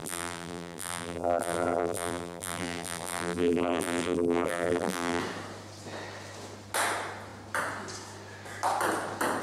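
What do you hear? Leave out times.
Table tennis ball being hit back and forth in rallies: quick runs of sharp clicks as the ball strikes the paddles and the table, with short gaps between points.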